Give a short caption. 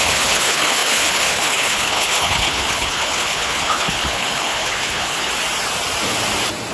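Steady rush of water from a rocky mountain stream and its small cascades.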